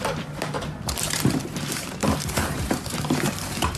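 Clear plastic storage tubs and small makeup-kit items being handled and shifted about in an aluminium train case: irregular light clicks, knocks and rustling.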